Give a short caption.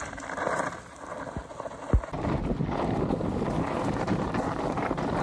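Mountain bike being ridden fast down a dirt trail: the tyres rush over the dirt and wind hits the camera microphone, with rattles and clicks from the bike.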